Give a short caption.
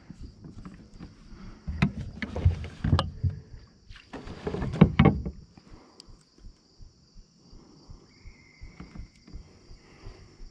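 Water splashing and sloshing against a plastic fishing kayak in irregular loud bursts, with knocks on the hull, as a hooked largemouth bass thrashes alongside and is brought to the landing net.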